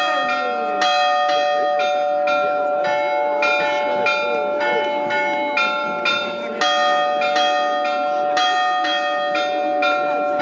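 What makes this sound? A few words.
church bell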